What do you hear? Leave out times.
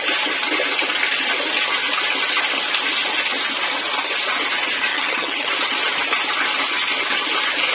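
Steady rush of running water, holding at an even level without a break.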